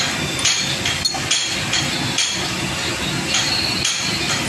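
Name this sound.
lathe chuck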